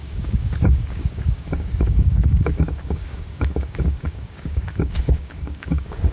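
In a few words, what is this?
footsteps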